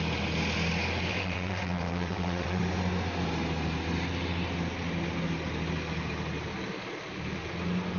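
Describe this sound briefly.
Sonalika DI 50 RX tractor's diesel engine running steadily under load as it works through a flooded, muddy paddy field.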